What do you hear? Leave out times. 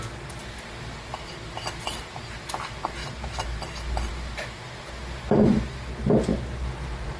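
Handling sounds of raw turkey wings and seasonings being worked by hand in a stainless steel pot: soft squishing and scattered light clicks.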